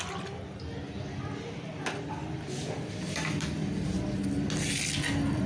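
Warm milk poured from a small cup into a glass mixing bowl, a splashing, running pour, followed by a few short louder noises near the end.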